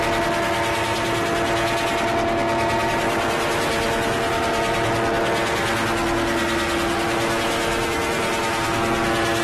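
Heavily distorted, clipped audio-effect rendering of a held shout, turned into a very loud, harsh, fast-rattling buzz with a few steady tones running through it. It cuts off suddenly at the end.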